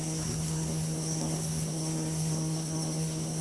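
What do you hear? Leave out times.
Uneven rustling and knocks.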